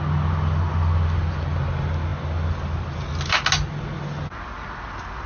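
A steady low hum that starts and stops abruptly. About three and a half seconds in come two sharp clicks in quick succession, fitting a handgun being handled or cocked.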